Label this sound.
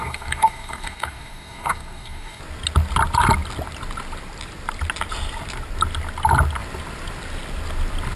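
water splashing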